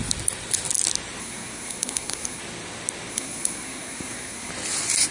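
Close handling noise: a soft low thump just after the start, then scattered small clicks and ticks, with a brief light rustle about four and a half seconds in.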